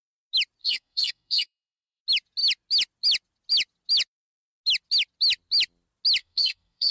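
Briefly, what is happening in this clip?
Baby chicks peeping: short, high-pitched peeps that fall in pitch, coming in quick runs of two to five.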